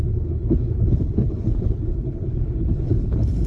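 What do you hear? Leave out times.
Vehicle cabin noise from driving on a snow-covered track.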